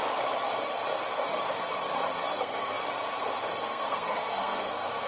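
La Cimbali G50 espresso grinder running steadily as its motor turns the burrs, grinding coffee beans into a portafilter.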